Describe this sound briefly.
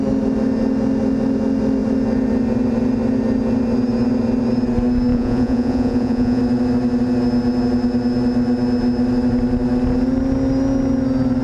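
Electric motors and propellers of a small FPV aircraft in flight, heard from its onboard camera: a steady whine whose pitch shifts a little up and down with the throttle, with wind rumble on the microphone underneath.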